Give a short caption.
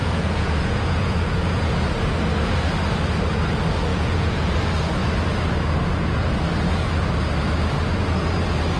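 A moving passenger train heard from its open coach door: a loud, steady rush of wind and wheel-on-rail noise with a low rumble, while it runs alongside a freight train of car-carrier wagons on the next track.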